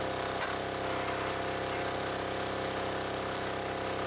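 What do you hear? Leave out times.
Small diesel engine running steadily, powering the hydraulic pump of a log splitter as logs are split.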